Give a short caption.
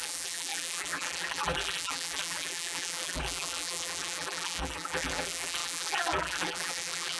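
Handheld shower sprayer running water over a dog's wet coat in a bathtub.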